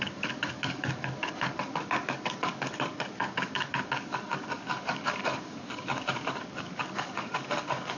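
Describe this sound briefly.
Felting needle stabbing over and over through wool roving into a foam felting pad.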